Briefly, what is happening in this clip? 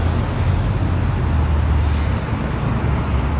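City street traffic: a steady low rumble of motor vehicle engines and tyre noise.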